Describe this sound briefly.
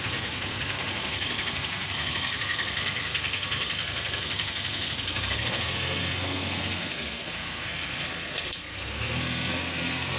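An engine idling steadily, swelling and easing a little a few times.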